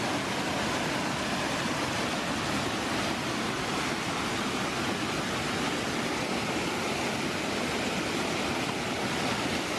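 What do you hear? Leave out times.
White water pouring over a concrete spillway, a loud steady rushing.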